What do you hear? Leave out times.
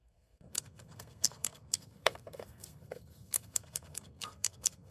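Pneumatic impact wrench firing in five short, loud bursts as it runs down bolts on the engine block. Afterwards, many light metal clicks and taps of parts being handled.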